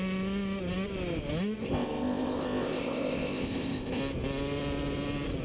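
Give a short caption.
Yamaha YZ125 dirt bike's two-stroke single-cylinder engine running under a rider, heard close up from a helmet-mounted camera.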